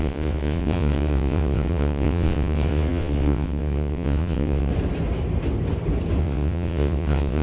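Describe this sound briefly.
R68 subway car running at speed, heard from on board: a steady rumble with the clatter of wheels over rail joints.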